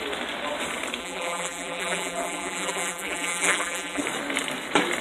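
Hamburger meat frying in a pan on a stovetop: a steady crackling sizzle. A short knock comes near the end.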